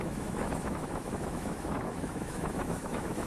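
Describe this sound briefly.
Small motorcycle's engine running while riding along a road, with wind rushing over the microphone.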